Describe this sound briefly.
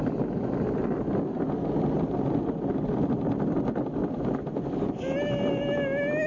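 Luge cart rolling fast down an asphalt track: a steady rumble from the wheels on the road mixed with wind on the microphone.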